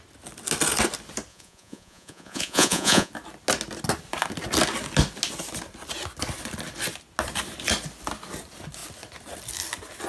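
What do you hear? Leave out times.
Packing tape on a cardboard shipping box being cut with scissors and torn off.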